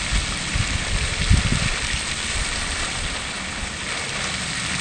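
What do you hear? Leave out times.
Steady hiss of outdoor background noise.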